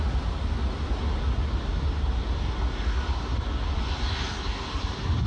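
Jet airliner engines running, a steady low rumble under a broad hiss, with the hiss growing brighter about four seconds in and the rumble swelling near the end.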